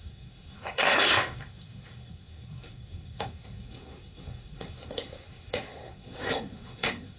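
Aluminium cooking pot and its lid clattering as raw chicken pieces are handled into it: a loud half-second metal clatter about half a second in, then a few sharp clinks.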